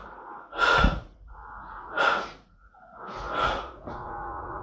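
Heavy breathing close to the microphone: three breaths about a second and a half apart, over a steady hum.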